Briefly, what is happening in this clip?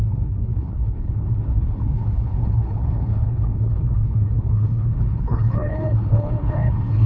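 Steady low rumble of road and engine noise inside a moving car's cabin, with a few short stretches of talk.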